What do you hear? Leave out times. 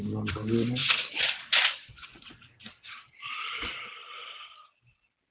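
Paper pages of a Bible being flipped and rustled in quick bursts while someone looks up a verse.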